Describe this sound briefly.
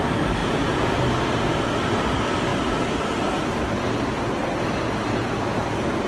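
Tokyo Metro Namboku Line 9000-series electric train pulling in along the platform and slowing to a stop.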